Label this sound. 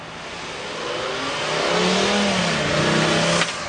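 car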